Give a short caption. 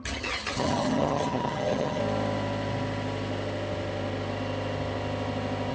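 Toyota Corolla LE's 1.8-litre four-cylinder cold-started, heard at the tailpipe: a brief crank.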